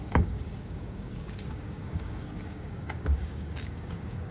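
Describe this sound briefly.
Steady high-pitched chirring of insects, with a few short knocks.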